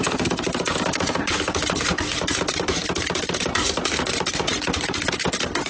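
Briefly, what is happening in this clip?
Two metal spatulas chopping and scraping fresh fruit and cream on a steel rolled-ice-cream cold plate: a fast, continuous rattle of metal-on-metal taps.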